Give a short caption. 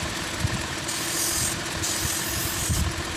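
An air compressor runs with a steady hum.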